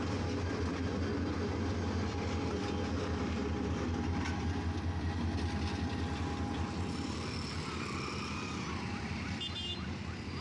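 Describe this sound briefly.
Bangladesh Railway intercity passenger train passing close by: the coaches roll over the rails with a steady rumble and clatter.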